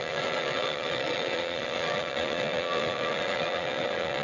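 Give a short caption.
Air compressor running steadily with a constant hum, supplying air through a hose to a spray gun that is spraying melamine clear-gloss lacquer.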